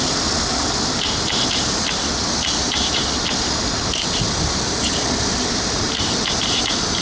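Irregular short clicks and ticks from the Tamron 18-200mm VC zoom lens's focus and stabiliser mechanism, picked up by the camera's own microphone over a steady hiss.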